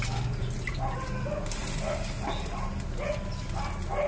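A pot of soup simmering with a steady low hum, and about eight short, high-pitched yelps like a small dog's whimpers spread through it.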